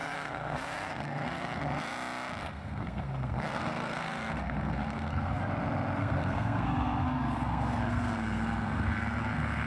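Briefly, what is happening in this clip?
Mud truck's engine revving hard, its pitch rising and falling, as the truck works its tractor tires through deep mud.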